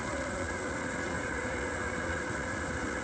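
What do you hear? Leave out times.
Propane camp-stove burner running with a steady rushing noise under a pan of simmering soup.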